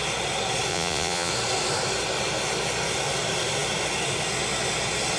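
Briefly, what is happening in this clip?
Handheld hair dryer running steadily, blowing air over a pile of fresh egg noodles to dry them, its motor adding a faint steady whine to the rush of air.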